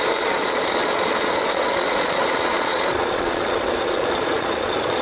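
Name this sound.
drilling rig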